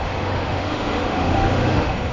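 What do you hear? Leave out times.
Honda CG 160 Fan motorcycle being ridden at low speed.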